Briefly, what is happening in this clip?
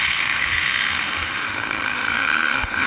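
Motocross dirt bike's engine running hard and revving up and down under race load, with wind buffeting the onboard camera's microphone.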